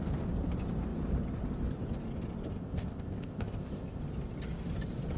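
Low, steady rumble of a car driving, heard from inside the cabin.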